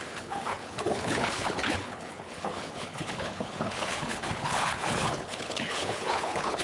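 A large sheet of reflective metallic conductive fabric being unfolded and lifted, crinkling and rustling unevenly.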